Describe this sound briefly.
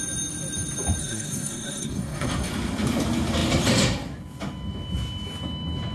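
Inside a Tatra T4D tram car: a steady low rumble of the car under way.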